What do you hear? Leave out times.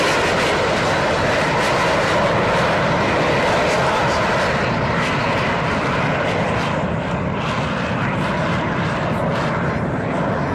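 Aermacchi MB-339 jet trainers flying over, several single-turbojet engines loud and continuous, with the engine pitch gliding as aircraft pass.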